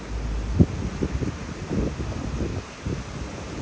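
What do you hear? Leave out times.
Wind buffeting the microphone, a loud low rumble, with irregular short knocks and scuffs scattered through it.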